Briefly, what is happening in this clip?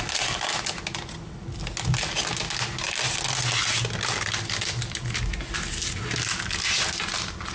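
Clear plastic packaging sleeves crinkling as they are handled and moved across the table.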